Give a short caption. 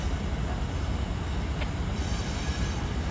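Steady low rumble of an approaching loaded coal train led by GE ES44AC diesel locomotives, with a faint thin high tone of wheel squeal and a couple of light ticks.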